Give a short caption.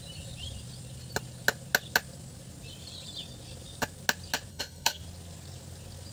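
Claw hammer tapping a small nail into a wooden stick joint with light, sharp taps.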